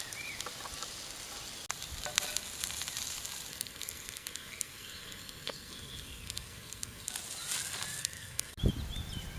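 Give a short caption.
Wild boar steak and chanterelle mushrooms sizzling on a hot clay plate over a campfire, with a few sharp clicks as they are turned with a wooden spatula and stick.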